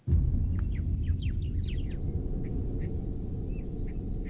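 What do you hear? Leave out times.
Outdoor dusk ambience.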